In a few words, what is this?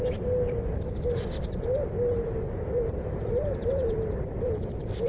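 dove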